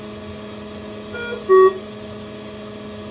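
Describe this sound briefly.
Steady electrical hum from bedside ICU equipment, several even tones held level.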